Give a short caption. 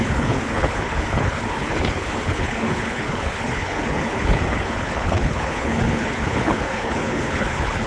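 Steady drone of a car ferry's machinery as it manoeuvres to dock, with wind gusting against the microphone.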